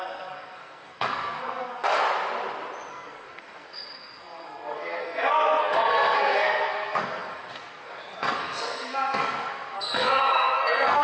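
Basketball bouncing on a hardwood gym floor, a few sharp knocks that ring in the large hall, with voices calling out in the gym, loudest about five and a half seconds in and near the end.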